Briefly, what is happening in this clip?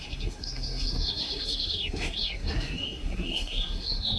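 Small birds singing.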